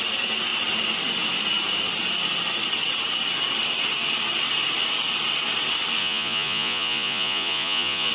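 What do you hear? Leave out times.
A power tool's electric motor running continuously at steady speed, a loud hiss with a high, steady whine.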